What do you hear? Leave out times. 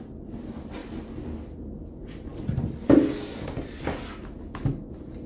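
Several light knocks and clicks scattered over a steady low background hum: things being handled, set down or opened and shut.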